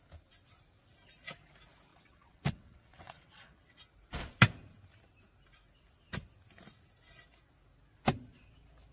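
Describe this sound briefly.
Insects buzzing in a steady high drone.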